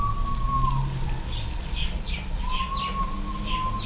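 Chicken frying in a large pot of hot oil, with a steady sizzle. Over it a person whistles a slow, wavering note, and small birds chirp several times in the second half.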